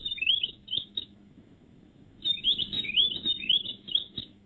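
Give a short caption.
A recorded bird call of a small songbird played back for a guess-the-bird quiz.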